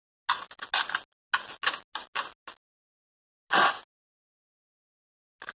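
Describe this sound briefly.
Scattered clicks and knocks from hands handling the plastic throttle grip and hand tools.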